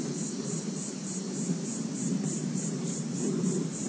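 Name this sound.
insects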